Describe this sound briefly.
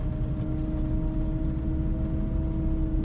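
Snowcat's engine and drive running steadily as it travels, heard from inside the cab: a low drone with a steady whine over it, and a few sharp ticks here and there.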